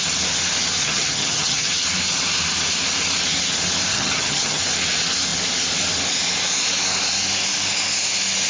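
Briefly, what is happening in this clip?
Dornier 228-212's twin Garrett TPE331 turboprop engines running at taxi power: a loud, steady turbine whine and hiss over a low propeller drone.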